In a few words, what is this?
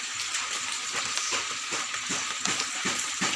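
equipment handling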